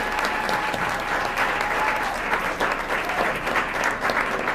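Theatre audience applauding, dense steady clapping with a few voices cheering over it.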